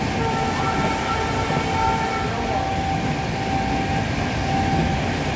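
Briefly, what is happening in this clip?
Indian Railways passenger train running at speed, heard from an open coach doorway: a steady rumble of wheels on the rails throughout.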